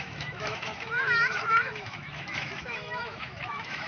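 Children's voices shouting and calling while they play, the loudest a child's high, wavering cry a little over a second in, over a busy outdoor background of other voices.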